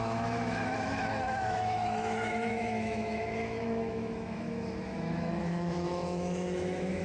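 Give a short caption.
Several Mini 1000 class race cars' 1000cc four-cylinder engines running together through a bend, their notes overlapping and shifting in pitch.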